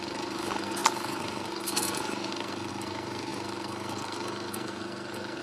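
A motor running steadily in the background, an even hum with a couple of faint clicks over it.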